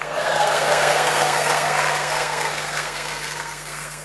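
A congregation applauding, swelling in the first second and dying away toward the end.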